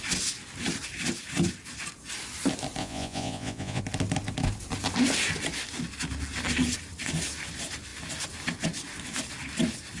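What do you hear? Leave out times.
A flat-blade screwdriver working screws loose in an old straight grinder's metal housing: faint scraping of the blade in the screw slots and small metallic clicks and taps.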